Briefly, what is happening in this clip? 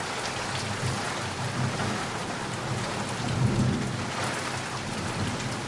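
Heavy rain falling steadily, with four rolls of deep thunder rumbling through it.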